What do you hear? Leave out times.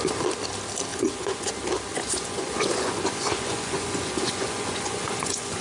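Close-miked chewing of Cadbury Dairy Milk Silk chocolate: irregular small clicks and smacks of the mouth working the soft chocolate.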